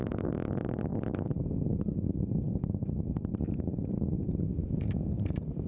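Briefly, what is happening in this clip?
Falcon 9 rocket's nine Merlin engines heard from afar at launch: a loud, deep rumble with dense crackle.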